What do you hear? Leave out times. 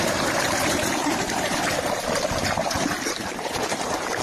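Dense, continuous splashing and slapping of water from a mass of large fish thrashing at the surface in a feeding frenzy over food thrown onto the water.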